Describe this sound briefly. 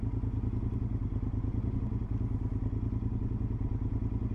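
Motorcycle engine idling steadily while stopped in traffic.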